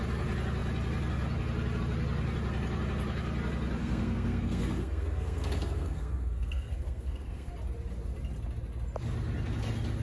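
LiAZ-677MB bus engine running steadily, its note dropping about five seconds in.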